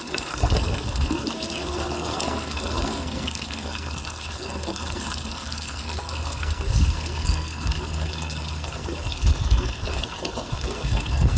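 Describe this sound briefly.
Steady trickle of water in a duck pond.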